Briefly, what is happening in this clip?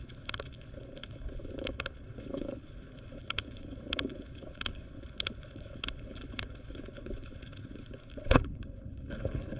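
Underwater recording over a coral reef: a running crackle of sharp clicks over a low rumble of water.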